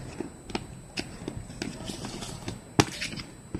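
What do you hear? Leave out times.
Handling noise from a plastic CD jewel case and its paper booklet: a scatter of faint clicks and taps.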